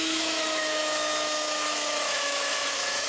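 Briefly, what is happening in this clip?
Wood router running at high speed on a homemade router lathe, cutting along a spinning hardwood blank: a steady whine over the hiss of the cut.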